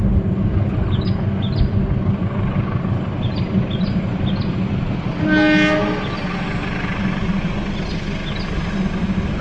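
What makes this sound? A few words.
train horn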